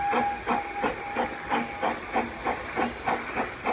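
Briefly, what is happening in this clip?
Narrow-gauge steam locomotive approaching.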